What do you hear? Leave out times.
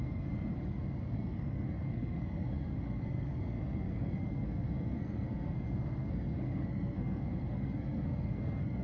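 Steady cabin noise inside a Boeing 737-900ER in flight: the dense low rumble of airflow and its CFM56-7B turbofan engines, with a thin steady whine above it.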